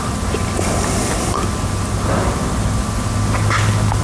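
A few faint taps on a handheld lab scope's touchscreen over a low, steady room hum.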